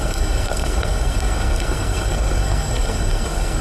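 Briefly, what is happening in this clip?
Baby guinea pig nosing and nibbling in loose hay.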